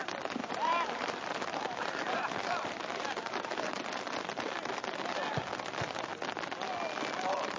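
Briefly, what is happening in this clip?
Steady patter of rain with players' shouts across the football pitch.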